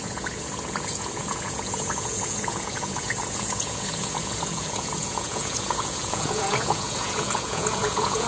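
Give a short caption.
Thekua dough pieces deep-frying in hot oil in a steel pan: a steady sizzle dotted with small crackles, slowly getting louder.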